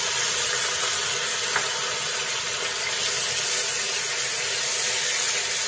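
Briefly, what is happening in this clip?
Grated onion frying in hot oil in a kadai.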